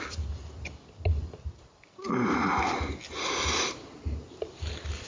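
MC4 solar cable connector being pushed together by hand, giving a few small, faint plastic clicks as it snaps into place. Two breaths through the nose near the middle are as loud as the clicks.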